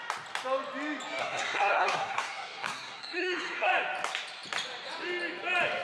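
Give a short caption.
Basketball bouncing on a hardwood gym floor, sharp repeated knocks, amid players and spectators calling out.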